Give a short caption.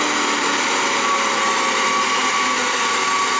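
New Holland tractor diesel engines running.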